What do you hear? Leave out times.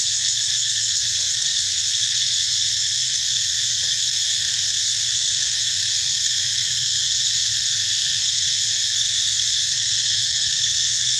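Steady, high-pitched insect chorus with no pauses.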